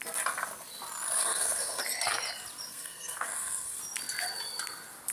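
Footsteps crunching and scraping on loose rubble and grit on crumbling stone steps, in uneven bursts.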